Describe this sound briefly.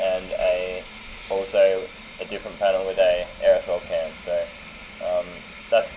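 A person talking steadily throughout, over a faint steady hiss.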